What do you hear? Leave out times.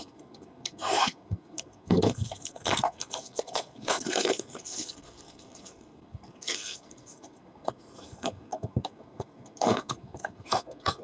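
Plastic shrink-wrap being slit with a box cutter and torn off a cardboard box of trading cards, crackling and rustling in short, irregular spells.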